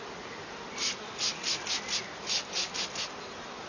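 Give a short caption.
Honeybees buzzing steadily over an open hive.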